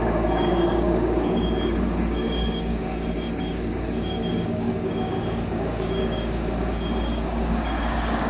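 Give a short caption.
Construction machines, a tandem road roller and a plate compactor, running steadily with a low engine hum.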